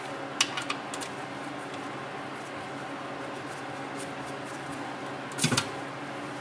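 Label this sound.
oil pan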